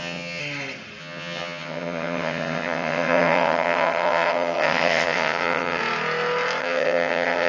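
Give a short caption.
Honda Accord Sport 2.0T's turbocharged four-cylinder accelerating hard down a drag strip, heard from inside the cabin with revs climbing again and again.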